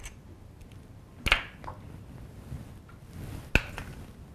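Eggs being cracked one at a time on a bowl: three faint, sharp taps about two seconds apart.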